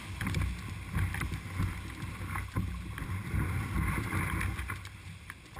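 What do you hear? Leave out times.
Whitewater rapids rushing around a canoe as it runs down through them, with splashes and short knocks.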